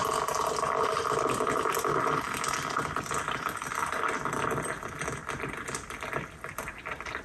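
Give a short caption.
Hot coffee pouring from a steel camp percolator into an insulated tumbler in two long streams.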